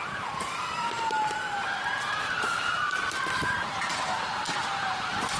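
Emergency-vehicle sirens wailing, several tones overlapping and sweeping slowly up and down, with a few sharp clicks, the loudest about a second in.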